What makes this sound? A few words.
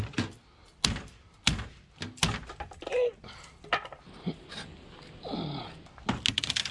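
hatchet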